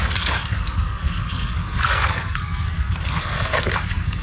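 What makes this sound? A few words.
water splashing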